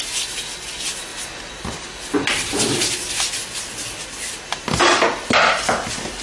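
Scattered light knocks and rubbing from a wooden rolling pin and floured hands working small pieces of dough on a board, with the sharpest knock near the end.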